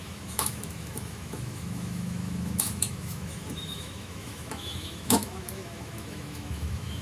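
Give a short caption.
Small flush cutters snipping component leads on a circuit board.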